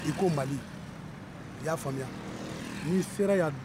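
A voice speaking in three short phrases with pauses between them, over a steady background hum of street traffic.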